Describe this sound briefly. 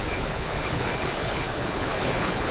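Floodwater pouring in a heavy cascade through a leaking ceiling onto the flooded floor: a loud, steady rush of falling water.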